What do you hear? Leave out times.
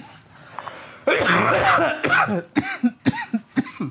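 A man coughing hard after a hit from a glass water pipe.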